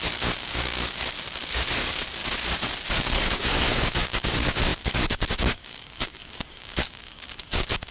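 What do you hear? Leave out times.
Loud hiss and crackling static from an analog FPV video link's audio.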